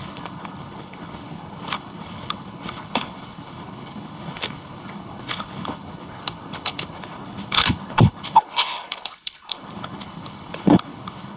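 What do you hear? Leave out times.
Hands handling a plastic lightstick: scattered small plastic clicks and taps.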